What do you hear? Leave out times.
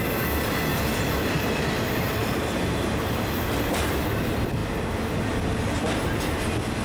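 Intermodal freight train's double-stack container well cars and trailer flatcars rolling past at close range: steady noise of steel wheels running on the rails.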